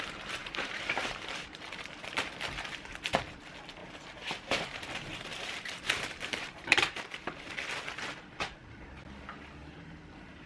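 Black plastic mailer bag crinkling and rustling as it is handled and cut open with scissors, with sharp crackles throughout. The rustling stops about eight seconds in.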